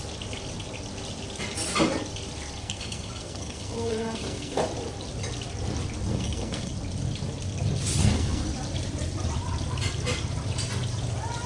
Schönenberg - Motorradtreff, Imbiss / bikers diner
21.05.2009 currywurst, pommes, mayo, senf, burger, cola, kaffee - reger betrieb in der raststätte / busy resting place
Schönenberg, Ruppichteroth, Germany, 21 May 2009, ~14:00